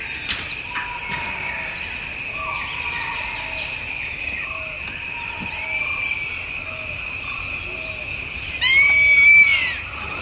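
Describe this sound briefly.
Forest ambience.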